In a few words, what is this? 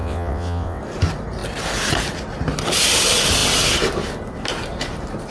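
plastic tray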